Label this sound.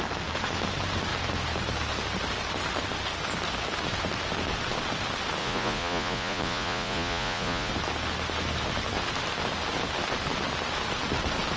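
rain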